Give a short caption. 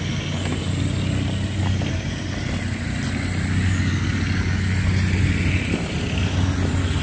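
Cicadas calling in a steady high-pitched drone that wavers up and down in pitch, over a steady low hum.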